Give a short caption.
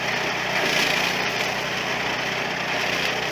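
Walk-behind mini corn combine harvester running in the field: its small engine holds a steady note under the constant noise of maize stalks being fed in and snapped as ears are stripped into the hopper.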